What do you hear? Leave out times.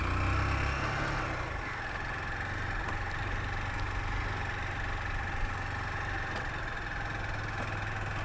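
Motorcycle engine running steadily under way on a dirt road, with road and wind noise.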